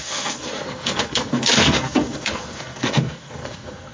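3D-printed PETG cup-holder insert being forced into a dashboard ashtray slot: plastic scraping and rubbing against the slot's sheet metal and burlap covering, with a few sharp clicks as it goes in.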